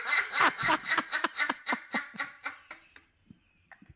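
Two people laughing hard into close microphones, a run of rapid breathy bursts that fades away about three seconds in.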